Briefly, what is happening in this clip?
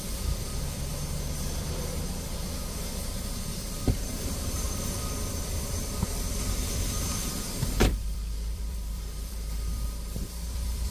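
Steady low engine rumble heard from inside the cab of a parked vehicle, with a faint steady high whine over it. A few light knocks come through.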